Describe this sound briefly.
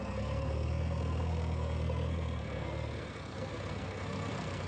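JCB 3DX backhoe loader's diesel engine working as it scoops and carries a load of earth, its note rising and falling again and again as the loader arm is worked.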